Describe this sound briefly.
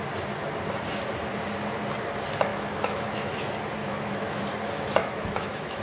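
A long thin slicing knife is drawn back and forth through a thick seared ribeye, with a few light clicks of the blade against the wooden cutting board.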